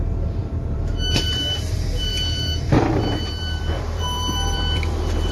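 Train door warning beeps: a high beep repeating about once a second from about a second in. About a second and a half later comes a brief rush as the passenger door slides open, all over the steady low hum of the standing diesel train's engine.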